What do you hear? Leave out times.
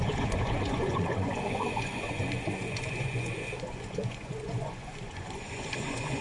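Scuba diver breathing underwater through a regulator.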